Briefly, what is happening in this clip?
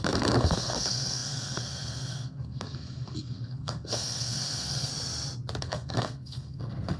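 A latex balloon being blown up by mouth.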